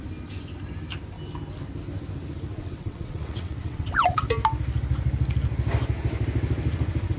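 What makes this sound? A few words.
engine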